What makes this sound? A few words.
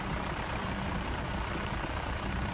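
helicopter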